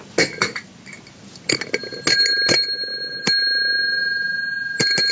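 A bell rung many times. There are a few light knocks first, then single rings about two, two and a half and three and a half seconds in, each ringing on and fading slowly, and a quick run of rings near the end.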